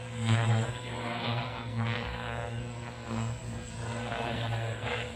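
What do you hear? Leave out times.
JR Forza 450 radio-controlled helicopter flying aerobatics.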